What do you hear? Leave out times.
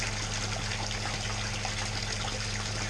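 Water from a PVC return pipe pouring and splashing steadily into a pool pond, with a steady low hum underneath.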